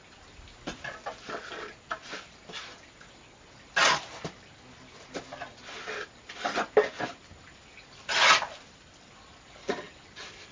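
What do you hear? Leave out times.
Steel trowel scraping and knocking on wet mortar and concrete blocks.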